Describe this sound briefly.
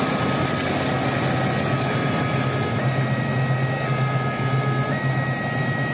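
Level-crossing warning bell sounding a repeated alternating chime over the steady running noise of a passing KAI passenger train.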